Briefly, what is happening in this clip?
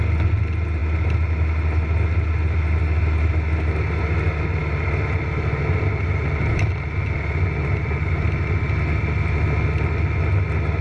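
Motorcycle engine running steadily at road speed, heard from a camera mounted on the bike.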